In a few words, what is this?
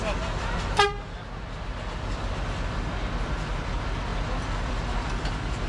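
bus engine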